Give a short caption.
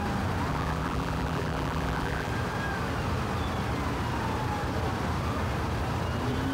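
Steady road traffic with an emergency-vehicle siren wailing, its pitch rising and falling slowly over and over.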